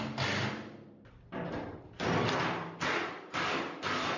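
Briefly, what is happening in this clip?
Cordless power driver tightening a nut onto a bolt through the new wheelbarrow handles.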